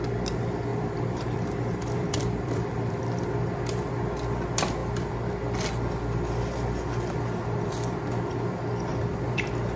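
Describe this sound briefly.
A person eating by hand: wet chewing and squishing of food, with scattered light clicks and taps, over a steady low hum.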